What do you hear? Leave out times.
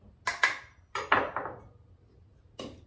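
Kitchen utensils and containers tapping and clinking as flour is measured out: a quick, uneven run of about a dozen sharp knocks.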